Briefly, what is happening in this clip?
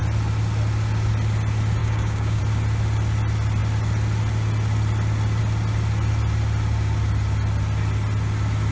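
Cessna 180's six-cylinder Continental O-470 engine and propeller droning steadily in flight, heard from inside the cockpit, with a strong deep hum and an even level throughout.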